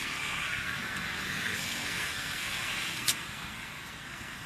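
Steady street noise with a low traffic rumble and hiss, broken by two sharp clicks, one near the start and one about three seconds in.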